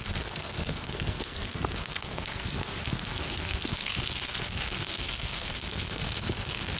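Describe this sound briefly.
Omelette frying in hot oil in a pan: a steady sizzle full of fast, tiny crackles.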